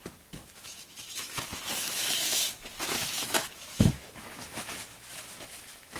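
Tissue paper rustling and crinkling as it is handled, with scattered light clicks and one dull thump about three and a half seconds in.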